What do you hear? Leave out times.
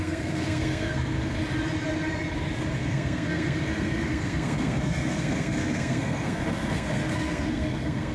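Freight cars of a mixed manifest train (tank cars, boxcars and flatcars) rolling past close by: a loud, steady rumble and clatter of steel wheels on the rails.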